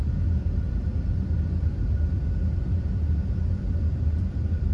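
Boeing 747-8 flight simulator's takeoff-roll sound: a steady low rumble of engines at takeoff thrust and wheels rolling down the runway as the jet accelerates, with a faint steady whine above it.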